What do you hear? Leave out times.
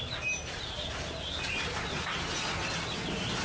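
Small birds chirping and calling, short scattered chirps with a few brief whistled notes.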